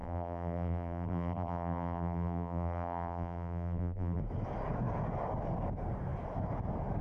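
Boeing 737-300's CFM56 turbofan engines running at taxi power as the jet rolls past, a steady jet rush that swells a little twice. Gusty wind rumbles on the microphone underneath.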